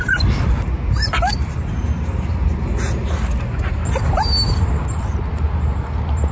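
Young retriever-mix dog whining, the way this nervous dog shows his lack of confidence: a loud high whine at the start that rises and holds for about half a second, then two shorter whines about one and four seconds in. A low steady rumble runs underneath.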